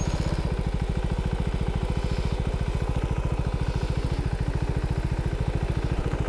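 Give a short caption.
Motorcycle engine running.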